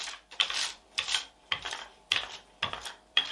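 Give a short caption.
Wooden rolling pin rolling out a stiff sheet of kalakukko crust dough on a board.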